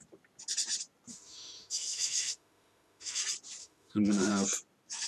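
A fine-tip pen scratching across paper in a series of short drawing strokes, with a brief vocal sound about four seconds in.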